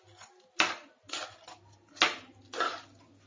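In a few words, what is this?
spoon and pan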